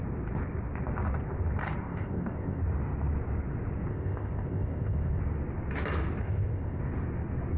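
A large pot of crab stew boiling hard, with a steady bubbling hiss and a low rumble. A few light clicks come in the first couple of seconds, and a sharper knock comes about six seconds in.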